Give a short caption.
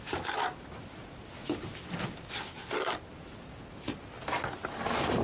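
A stiff black waterproofing sheet being unrolled and spread by hand over a rubble floor, making irregular rustling and crackling with a few sharp, louder crackles.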